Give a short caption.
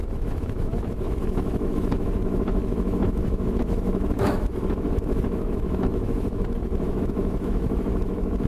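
Steady hum of a boat's engine, with wind buffeting the microphone.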